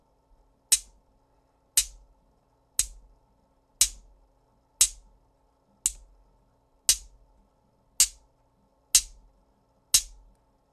Sound effects > Objects / House appliances
TOYMisc-Blue Snowball Microphone, CU Buzzing Noisemaker Magnets, Clack, Click Nicholas Judy TDC
Buzzing noisemaker magnets clacking or clicking together.
buzzing-noisemaker-magnets, Blue-brand, together, click, clack, Blue-Snowball